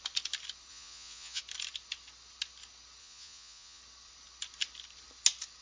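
Typing on a computer keyboard: a fast run of keystrokes, then short scattered groups of key clicks with pauses between. A single louder keystroke about five seconds in is the Enter key sending the command.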